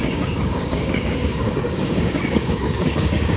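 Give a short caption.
CSX manifest freight train rolling steadily past, its steel wheels clacking over the rail joints with a continuous rumble.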